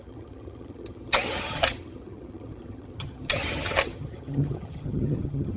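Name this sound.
cordless drill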